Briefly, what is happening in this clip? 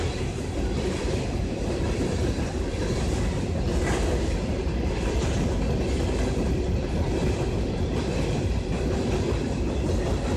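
Empty CSX coal hopper cars rolling past, a loud, steady noise of wheels on rail.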